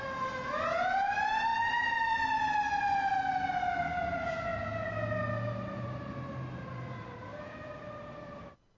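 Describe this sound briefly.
Fire-engine siren wailing.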